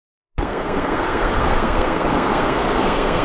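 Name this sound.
noise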